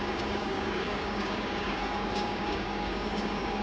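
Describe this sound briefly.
Union Pacific freight train with diesel locomotives and rolling cars, passing with a steady drone. Faint high squeals and scattered clicks sound over it.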